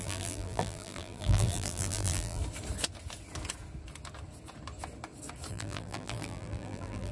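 A hand tool scraping and rasping on rusty metal in quick, uneven strokes, cleaning rust out of a machine's crevices, with a heavier low rumble about a second in.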